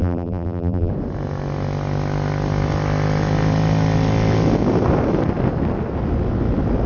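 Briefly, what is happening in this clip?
Yamaha YS125 motorcycle with a Leovince aftermarket exhaust, its single-cylinder four-stroke engine running at steady revs while climbing, heavily mixed with wind rushing over the microphone.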